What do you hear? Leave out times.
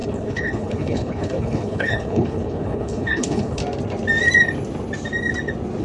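Interior of a moving MAZ 105 articulated city bus.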